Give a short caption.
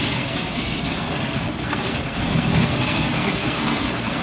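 Heavy typhoon rain and gusting wind beating against a window, with water streaming down the glass. The rushing noise swells and eases with the gusts.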